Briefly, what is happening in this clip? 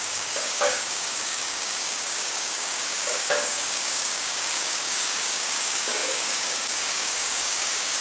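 Steady high hiss.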